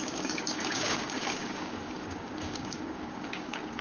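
Wet squishing and light clicking of fingers working curry-soaked rice on a steel plate, busiest in the first second and a half, then a few scattered clicks.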